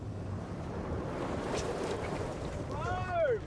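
IVECO Daily 4x4 truck's diesel engine and tyres running fast on a gravel track under a steady rush of wind noise. Near the end a person lets out a loud whoop that rises and falls in pitch.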